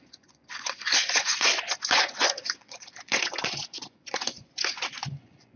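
Foil wrapper of a hockey trading-card pack being torn open and crinkled by hand: a run of irregular crackling bursts starting about half a second in.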